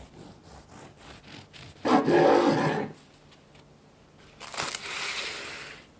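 Serrated bread knife sawing through a soft milk-bread loaf on a wooden cutting board: light strokes about three a second, then a louder, longer rasp about one and a half seconds in. Near the end, a bright crinkling rustle of plastic cling film being pulled from its roll.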